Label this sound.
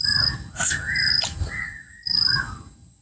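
animal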